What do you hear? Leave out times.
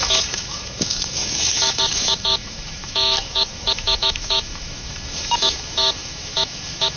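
Metal detector sounding short, repeated beeps at one steady pitch as its search coil is swept over a dug hole, the signal of a metal target still in the soil. The beeps come in two runs.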